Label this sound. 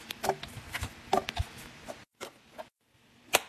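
food container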